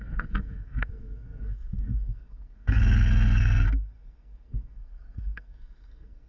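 Airsoft electric gun firing one full-auto burst of about a second, a loud even buzzing rattle from the gearbox cycling. Scattered clicks and rustles of gear and footsteps come before it.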